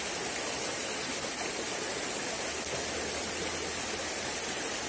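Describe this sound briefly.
Shallow river water running and rippling over rocks, a steady rush of water.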